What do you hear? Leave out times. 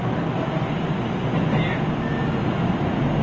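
Onboard running sound of a KiHa 75 diesel railcar: the diesel engine drones under a steady rumble of wheels on welded long rail, with no rail-joint clatter.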